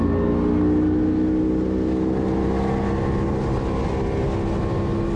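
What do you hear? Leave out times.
Knocks and clatter of gear being handled on a fiberglass skiff's deck over wind and water noise.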